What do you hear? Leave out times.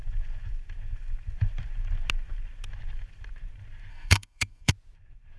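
Mountain bike being ridden fast down a dirt singletrack, heard from a helmet-mounted camera: steady wind rumble on the microphone with tyre and rolling noise, and the bike rattling.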